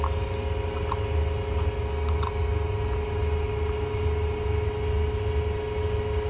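Steady mechanical hum with a low rumble underneath, and a few faint light clicks from handling a small metal pressure-switch cover.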